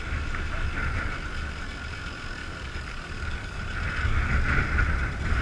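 Wind buffeting the microphone in uneven gusts, strongest near the end, over a faint steady high hum.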